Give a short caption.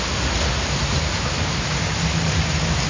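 Heavy rain falling steadily in a thunderstorm.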